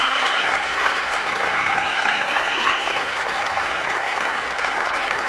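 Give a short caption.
Audience applauding after a dance routine.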